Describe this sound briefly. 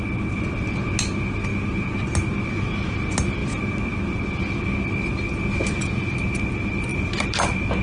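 Sparse small clicks and taps of tweezers on thin laser-cut metal model parts, over a steady faint high-pitched background whine.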